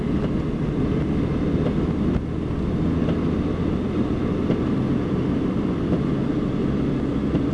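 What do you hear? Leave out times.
Steady engine and road drone of a vehicle driving through snow, heard from inside the cab.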